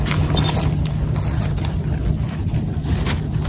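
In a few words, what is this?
footsteps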